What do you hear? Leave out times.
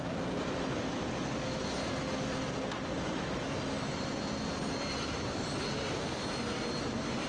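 Comeng electric suburban train running along the platform, a steady mechanical hum with a few held tones.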